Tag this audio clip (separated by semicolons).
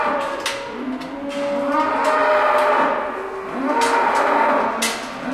2020; Cows; Farm; Jylland; Metalic; Stable